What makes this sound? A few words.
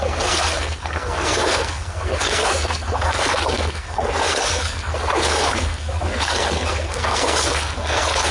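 wading footsteps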